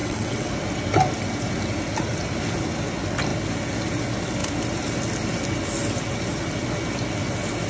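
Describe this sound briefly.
Steady hiss of a paratha cooking on a flat pan over a gas stove, broken by four sharp clicks of a metal spatula knocking against the pan.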